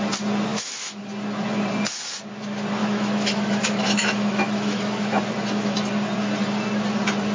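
Wire-feed (MIG) welder arc crackling and hissing steadily while tack-welding steel tubing, over a steady electrical hum. The arc stops briefly twice, about a half and two seconds in, then runs on.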